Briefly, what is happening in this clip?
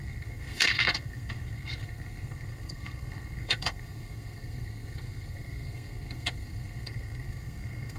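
Bagless vacuum cleaner running with a steady low hum while paper scraps swirl in its clear dust bin, clicking and rattling against the plastic.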